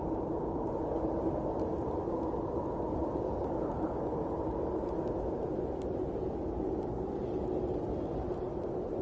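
Steady snowstorm wind, a dense, muffled rushing noise with almost no treble and no gusts or breaks. A few faint ticks sit under it.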